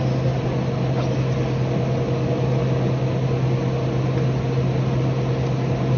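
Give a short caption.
Steady, unchanging low mechanical hum of an unseen running machine, with a faint higher steady tone above it.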